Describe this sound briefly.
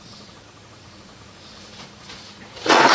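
Hairdressing scissors snipping through a thick bundle of long hair.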